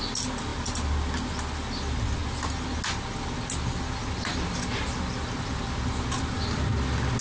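Small metal screws clicking and ticking as they are picked off the plastic underside of a laptop: about eight sharp, scattered clicks, the loudest near the end.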